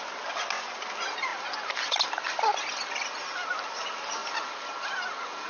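Fast-forwarded background sound pitched up into squeaky, chirping noises, with one short, loud squawk-like burst about two seconds in.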